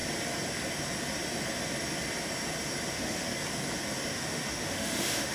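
Steady hiss and hum of background noise with no clear rhythm, and a brief rustle of paper about five seconds in.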